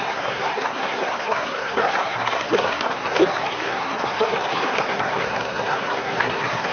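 Running water trickling and bubbling steadily, with many small bubble pops and ticks.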